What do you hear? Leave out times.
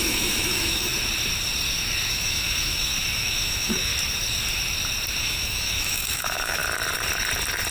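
Crickets and other night insects chirring steadily in several high, even tones.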